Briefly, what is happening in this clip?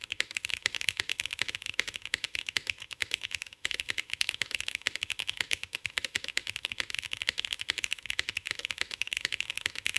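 Fast, continuous typing on a custom Velvet Pro mechanical keyboard: lubed and filmed Nixie switches in a nylon plate with no foam, under GMK Yuru keycaps, giving a dense clatter of keystrokes that sounds full and hefty.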